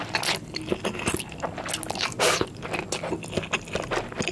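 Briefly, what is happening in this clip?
Close-miked chewing and slurping of stir-fried instant noodles (Indomie Mi Goreng): a dense run of wet mouth clicks and smacks, with a few short slurps as strands are drawn in.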